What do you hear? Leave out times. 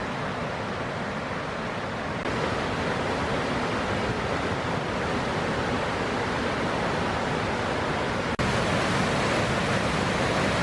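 Rushing water of a fast, swollen river and waterfalls: a steady, dense hiss of water with small jumps in level where the shots change.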